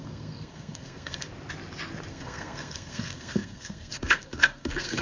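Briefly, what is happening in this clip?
A small spoon stirring in a ceramic bowl, mixing powder and liquid into black icing paste.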